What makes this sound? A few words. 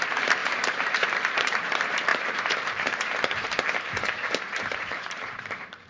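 applause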